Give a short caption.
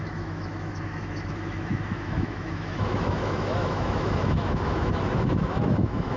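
Diesel engine of a tracked amphibious assault vehicle running steadily.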